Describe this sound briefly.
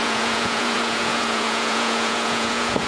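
Steady machinery hum: a constant droning tone with hiss over it.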